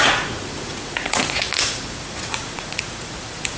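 A small paper-and-foil alcohol prep pad packet being torn open by hand: a faint rustle at the start, then a few short crackling tears around one and a half seconds in, with light ticks of handling after.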